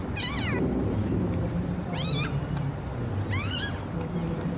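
Newborn Shih Tzu puppy crying: three short, high-pitched squeals while it is held and rubbed dry by hand just after birth.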